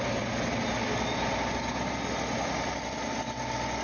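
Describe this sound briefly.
Mercedes-Benz Unimog 1300's diesel engine running under load as the truck crawls over a steep, rutted off-road track.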